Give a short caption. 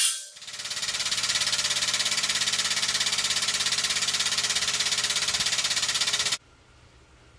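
Strongway 50-ton air-over-hydraulic shop press. After a few sharp knocks.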